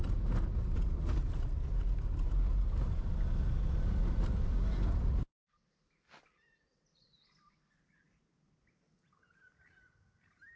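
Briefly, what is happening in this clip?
Vehicle driving on a rough dirt track, heard from inside the cab: a steady low rumble from engine and tyres, with frequent knocks and rattles over bumps.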